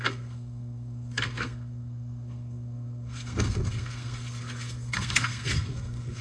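Hand screwdriver driving screws into a plastic grille's mounting tabs: a few sharp clicks, then a stretch of scraping and clicking about halfway through, over a steady low hum.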